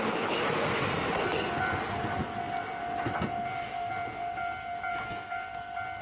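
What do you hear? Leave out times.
Japanese level-crossing warning bell ringing steadily while a Kintetsu 30000 series Vista EX double-deck limited express passes close by.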